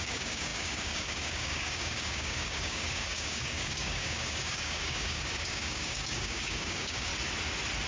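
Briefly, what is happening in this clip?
Steady rain falling on a wet paved patio and lawn, with scattered sharper drop hits.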